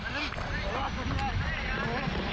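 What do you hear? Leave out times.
A cricket bat hitting the ball.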